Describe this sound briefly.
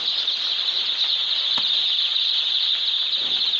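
Hundreds of day-old chicks peeping together in a continuous, dense, high-pitched chorus.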